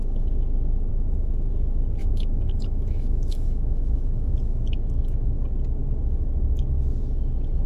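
Mouth sounds of someone eating sherbet from a plastic spoon: scattered small smacks and clicks of lips and tongue while tasting, over a steady low hum.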